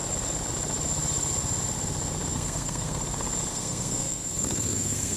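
Sikorsky-Boeing SB-1 Defiant coaxial-rotor compound helicopter flying low, its rotors giving a fast, steady chop, with a thin high whine over it.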